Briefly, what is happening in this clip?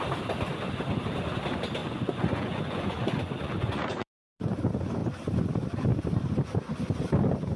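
Passenger train running along the track, heard from an open coach window: a loud, steady rumble and rattle of the wheels and coaches, with wind on the microphone.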